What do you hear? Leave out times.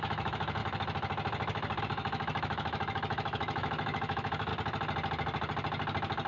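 Small engine of a motorized outrigger boat running steadily at trolling speed, with a fast knocking beat and an even, unchanging note.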